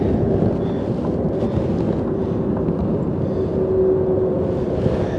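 Steady low rumble of wind and water around a small aluminium fishing boat, with a faint steady hum running through it.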